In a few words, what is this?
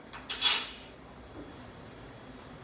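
spoon on glass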